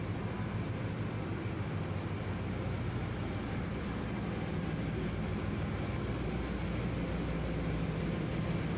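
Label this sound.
diesel train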